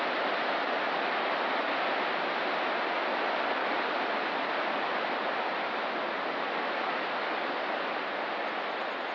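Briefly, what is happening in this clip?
Ocean surf: a steady, even wash of waves with no single breaker standing out.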